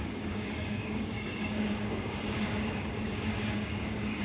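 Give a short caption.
A freight train's hopper wagons rumble and clatter past at close range.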